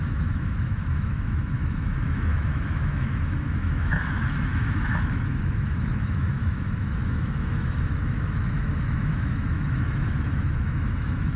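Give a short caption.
Honda CT125 Trail motorcycle cruising at a steady speed on a sealed road: a constant rush of wind on the microphone over the drone of the engine and tyres.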